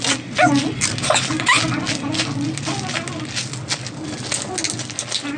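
Scattered crinkles and rustles of a clear plastic sheet and cotton stuffing being handled, with a soft voice murmuring briefly.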